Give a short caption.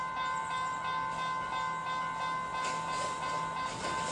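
Level-crossing warning bell ringing rapidly and continuously while a diesel multiple unit approaches.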